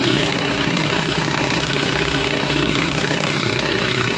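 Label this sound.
fire pump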